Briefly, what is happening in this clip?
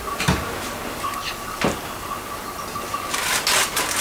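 A few light knocks.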